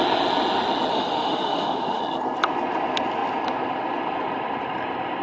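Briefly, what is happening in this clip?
HG P408 1/10 RC Humvee's 550 brushed motor and gear drive running as the truck crawls over leaf litter: a steady whirr that slowly fades as it moves away, with a few sharp clicks.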